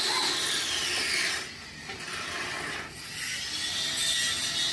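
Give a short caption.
A power tool working steel in two long passes.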